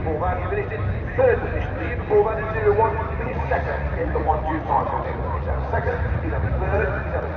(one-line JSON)
{"title": "Unnamed Road, Derby, UK - British Motorcycle Grand Prix 2004 ... 250 race ...", "date": "2004-07-25 11:30:00", "description": "British Motorcycle Grand Prix 2004 ... 250 race ... one point stereo mic to mini-disk ... commentary ...", "latitude": "52.83", "longitude": "-1.37", "altitude": "74", "timezone": "Europe/London"}